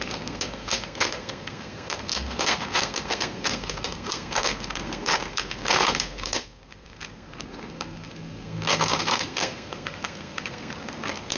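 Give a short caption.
MF8 Radiolarian 2 twisty puzzle being scrambled by hand: rapid, irregular clicking and clacking of its plastic pieces as the faces are turned.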